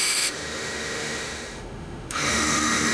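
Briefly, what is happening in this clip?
Mini bead lathe's small electric motor running with a steady hum, spinning a poplar dowel, with stretches of scraping hiss as a hand-held tool cuts into the turning wood.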